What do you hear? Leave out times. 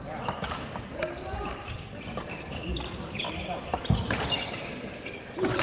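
Badminton drill.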